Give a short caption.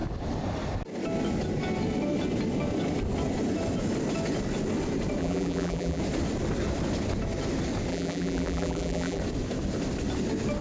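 Passenger train running at speed.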